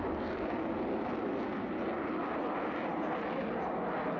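Dassault Rafale fighter's twin Snecma M88 jet engines in flight overhead: a loud, steady jet roar.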